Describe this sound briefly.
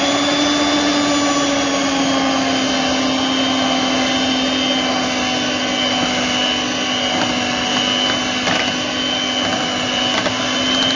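Electric hand mixer beating thick marshmallow mixture in a glass bowl.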